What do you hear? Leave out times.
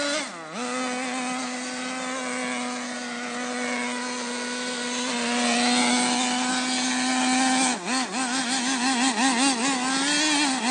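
Small two-stroke nitro glow engine of a 1/10-scale RC truck running at high revs.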